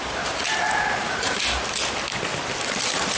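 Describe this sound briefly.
Cardboard lining and wooden crate being cut and pried open by hand with a cutter knife and a prying tool: irregular scrapes, rips and rustles.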